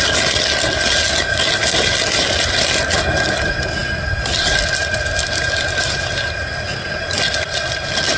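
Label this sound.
plastic bag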